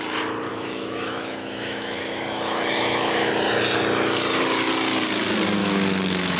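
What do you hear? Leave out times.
Yak-52's nine-cylinder radial engine and propeller running during an aerobatic display, the engine note shifting in pitch through the manoeuvres.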